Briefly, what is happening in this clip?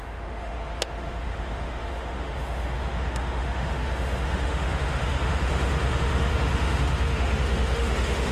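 TEP70BS diesel passenger locomotive approaching with its train, its V16 diesel engine droning with a steady whine and getting louder as it nears and passes.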